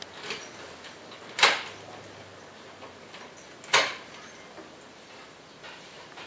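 Key working in the lock of a wooden door, with small metallic clicks and keys jangling, and two loud sharp clunks about one and a half and four seconds in.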